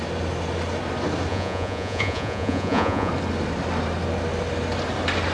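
Long-reach demolition excavator running steadily while its hydraulic crusher jaws break into a concrete building, with a few sharp cracks and clatters of breaking concrete and debris, the clearest about halfway and near the end.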